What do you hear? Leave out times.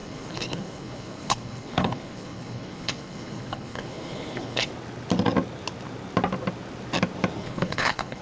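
Small pliers clicking and scraping on a banana plug as it is screwed into a tapped plastic Loc-Line nozzle: scattered irregular sharp clicks, over a steady hiss.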